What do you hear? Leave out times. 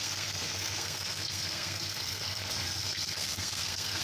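Batter-coated chicken pieces deep-frying in hot oil in a wok on a low flame: a steady sizzle with small scattered crackles.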